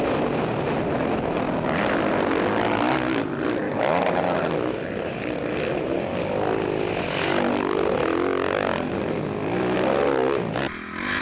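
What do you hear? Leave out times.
Motocross bike engine heard close up from a helmet camera, revving up and down repeatedly as the rider races around the track.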